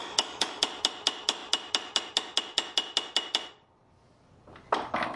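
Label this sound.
hammer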